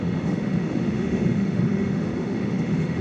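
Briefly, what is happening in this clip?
A long train of empty two-deck car-carrier freight wagons rolling steadily past on the track. The wheels on the rails make a continuous, even noise that holds at the same level throughout.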